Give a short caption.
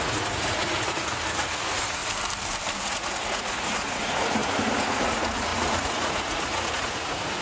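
American Flyer S gauge model trains running: a steady rumble and hiss of wheels on track and locomotive motors.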